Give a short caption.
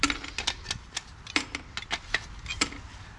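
Copper U-bends being snapped off an air-conditioner coil with pliers and dropped onto diamond-plate metal: irregular sharp metallic clicks and clinks over a steady low rumble.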